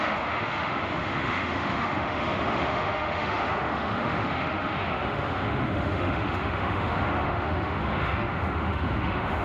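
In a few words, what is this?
jet engine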